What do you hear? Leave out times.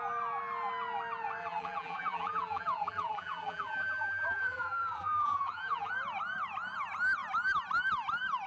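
Several fire-truck, fire-police and ambulance sirens wailing and yelping at once as the emergency vehicles pass, with one siren falling slowly in pitch throughout.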